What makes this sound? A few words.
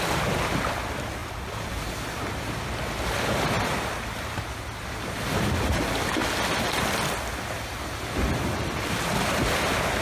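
sea waves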